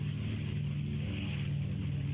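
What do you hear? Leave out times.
North American B-25 Mitchell's two Wright R-2600 radial engines running, a loud steady drone as the bomber rolls past along the runway.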